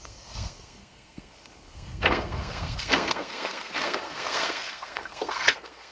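A bluefin tuna beating its tail at the surface beside the boat, splashing water hard for a few seconds from about two seconds in, with several sharp slaps.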